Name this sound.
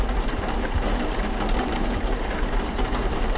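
rain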